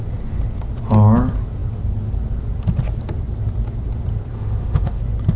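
Computer keyboard keystrokes: a handful of separate, unevenly spaced clicks as characters are typed.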